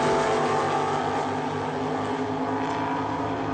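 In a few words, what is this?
drag racing car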